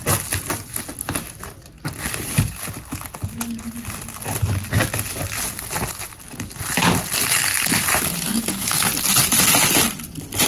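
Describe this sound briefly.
Plastic wrap crinkling and tearing as it is cut with scissors and pulled off a taped cardboard box, in bursts with short pauses.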